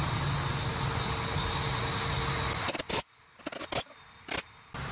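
Steady machine noise in a shop, a low hum with a faint high whine, that cuts out suddenly about three seconds in. A few sharp metal clinks follow as the transmission's gears are handled.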